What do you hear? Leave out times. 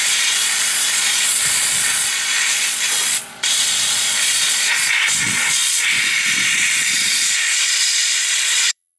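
Pressure washer running, its jet spraying the mud and grease off a car's rear axle: a steady pump hum under a loud hiss.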